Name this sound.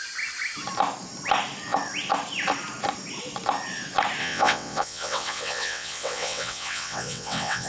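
knocking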